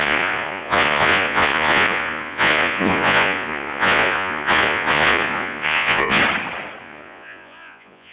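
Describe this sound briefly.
Heavy gunfire at close quarters: many very loud shots in rapid, overlapping runs.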